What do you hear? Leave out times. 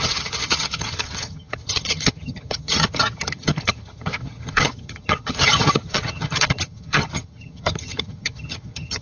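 Loose scrap metal parts being handled and sorted in plastic totes: irregular clinks, clatters and scrapes of metal pieces knocking together and sliding against each other.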